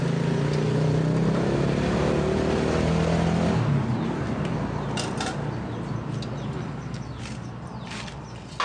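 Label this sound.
rooster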